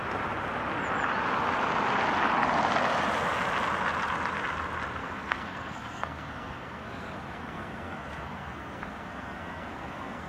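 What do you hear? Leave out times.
Steady street traffic hum.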